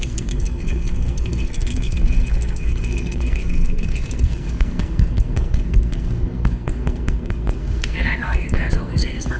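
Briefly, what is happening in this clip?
Soft whispering close to the microphone in two stretches, over a steady run of fine clicks and taps from a glass perfume bottle being handled.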